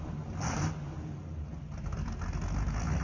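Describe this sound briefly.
1950 Pontiac's mostly stock 283 small-block V8 running through a single 2.25-inch pipe into one Porter muffler. It idles steadily.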